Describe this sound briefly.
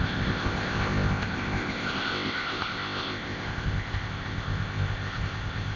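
Steady wind rush and road noise while riding a Kawasaki Ninja 300 motorcycle on wet roads, with a faint steady whine above it.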